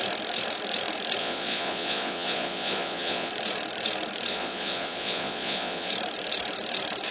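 A steady, fast clicking rattle with a high hiss. It starts and stops abruptly, about eight seconds long.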